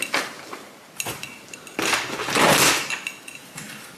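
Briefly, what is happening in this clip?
Handling noises from a zip-up vinyl project bag and a paper chart being picked up and moved.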